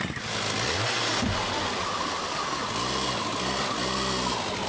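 Chainsaw engine revving up, with a sharp thump about one and a half seconds in, then running steadily.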